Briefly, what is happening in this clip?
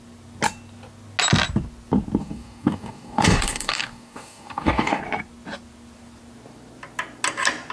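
Scattered sharp metal clicks and knocks as small metal parts are handled.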